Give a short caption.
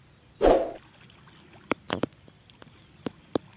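Scattered small splashes of someone wading through shallow pond water.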